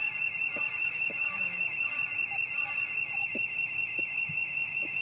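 Lemur clicking calls: short sharp clicks at irregular intervals. Under them runs a steady high-pitched warbling tone that pulses about five times a second and is the loudest sound.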